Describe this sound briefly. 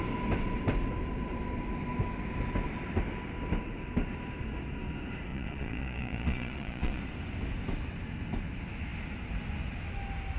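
Two coupled EN57AKM electric multiple units pulling into the platform. The running noise grows louder as the train approaches and passes, with wheels clicking over rail joints.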